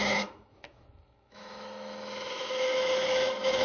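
Wood lathe spinning an ash leg blank while a hand-held turning tool cuts it, giving a steady scraping hiss of shavings with the lathe's hum. It stops about half a second in, is silent for about a second, then starts again and grows louder.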